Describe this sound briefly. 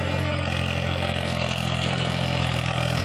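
Tractor engine running steadily.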